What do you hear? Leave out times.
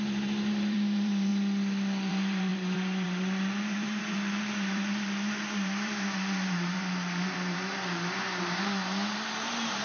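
Ford 9600 light pro stock pulling tractor's turbocharged diesel engine running flat out under load as it drags the sled, its steady high pitch wavering as the load shifts.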